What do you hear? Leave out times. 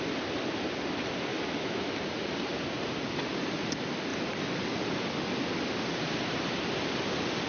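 Waterfall heard close by: a loud, steady, even rush of falling water.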